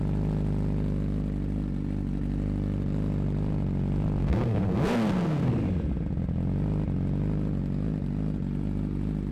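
2017 Honda CBR1000RR SP's inline-four engine idling through a Yoshimura slip-on exhaust, blipped once about halfway through in a quick rev that rises and falls back to idle. The sound is amplified by the basement walls.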